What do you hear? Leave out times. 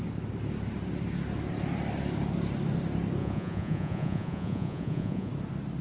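A low, steady engine hum, like a motor vehicle running nearby.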